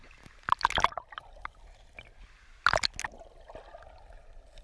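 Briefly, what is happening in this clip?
A swimmer heard underwater through a GoPro camera's waterproof housing: muffled bubbling and gurgling water.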